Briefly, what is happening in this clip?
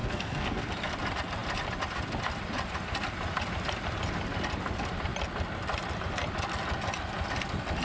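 Yanmar TF85 single-cylinder diesel engine of a two-wheel walking tractor running steadily, with a rapid, even chugging from its firing strokes, as the tractor is driven along on its iron cage wheels.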